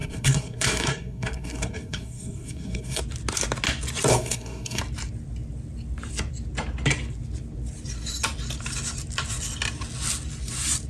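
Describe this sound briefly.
Irregular small clicks and taps of a screwdriver and small metal tools on the plastic chassis and parts of a die-cast model car being taken apart.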